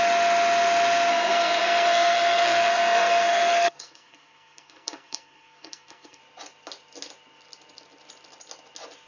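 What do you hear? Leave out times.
Stationary belt sander running with a steady whine while a small HPL piece is shaped against the belt.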